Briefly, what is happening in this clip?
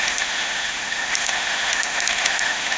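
Mountain bike rolling on a gravel path, heard through a bike-mounted action camera: a steady faint rolling hiss with bursts of sharp rattling clicks as the bike jolts over bumps.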